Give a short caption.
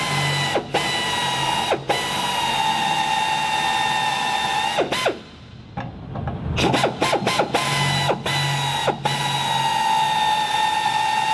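Pneumatic pistol-grip drill drilling out the rivet heads in an aircraft's aluminium wing skin.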